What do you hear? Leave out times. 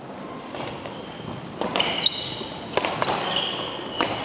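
A racket-sport rally on an indoor court.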